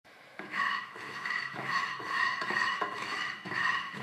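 Raw peanuts being stirred with a spatula as they dry-roast in a nonstick pan, rattling and scraping against the pan in irregular strokes. A steady high hum runs underneath.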